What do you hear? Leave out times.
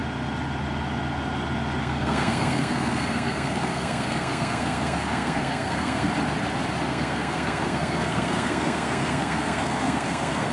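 Maxxi Bimo 102 corn combine harvester running with a steady engine hum.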